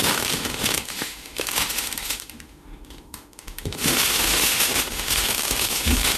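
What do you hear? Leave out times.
Small clear plastic bags crinkling as they are handled.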